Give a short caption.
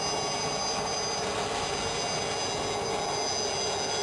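Alouette III helicopter hovering close overhead as it comes in to land on a ship's flight deck.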